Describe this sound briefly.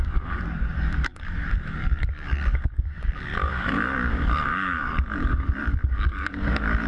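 Kawasaki KX250F's four-stroke single-cylinder engine revving hard under racing load, its pitch rising and falling with the throttle and gear changes and dropping off briefly several times, heard through a helmet-mounted camera. Short knocks from the bike over the rough track run through it.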